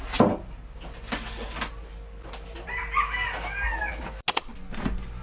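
A rooster crowing in the background, a wavering call about three seconds in, after a few knocks of things being set down on a wooden table.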